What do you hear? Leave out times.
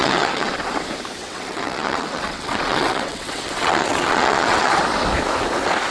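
Skis sliding and scraping over packed snow through a series of turns, with wind rushing over the microphone at speed.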